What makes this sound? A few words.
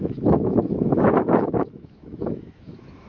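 wind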